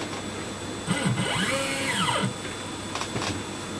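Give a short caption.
JLW T1 mini CNC milling machine's X axis traversing about 5 mm and back on its ball screw.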